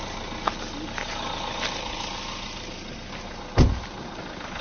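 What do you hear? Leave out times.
Low steady outdoor rumble with scattered light crackles of steps on dry, cracked ground and brush.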